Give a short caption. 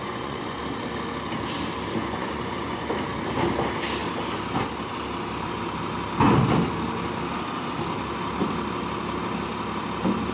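1999 Crane Carrier garbage truck's diesel engine running steadily as the truck creeps forward. About five short, louder surges are heard, some with a sharp air hiss of the air brakes.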